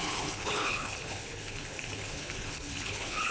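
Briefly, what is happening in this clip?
Mutton pieces in thick masala sizzling as they fry in oil in a nonstick wok, stirred with a wooden spatula.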